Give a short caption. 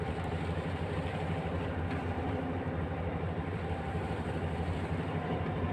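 A tugboat's diesel engine runs steadily under load while towing a barge, a constant low drone with even overtones that holds throughout.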